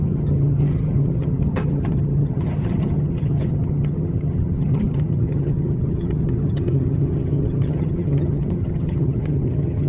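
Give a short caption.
Cabin noise of an Airbus airliner rolling out on the runway just after touchdown, spoilers up. A loud low rumble of engines and wheels slowly eases as the aircraft slows.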